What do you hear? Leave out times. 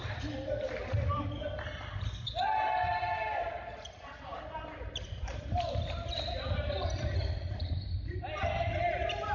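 A basketball being dribbled and bounced on a hardwood gym floor, with repeated knocks throughout, in a large hall, mixed with players' shouting voices.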